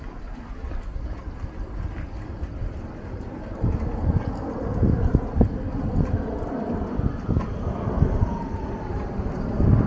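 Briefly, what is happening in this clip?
Street ambience heard while walking along a narrow shopping street.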